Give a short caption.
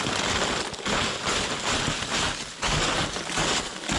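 A stiff, snow-covered tarpaulin cover being pulled and dragged off.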